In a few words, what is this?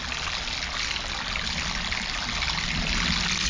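water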